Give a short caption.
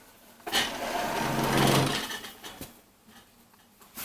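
Cloth rustling and crumpling as a fabric cushion cover is handled and turned.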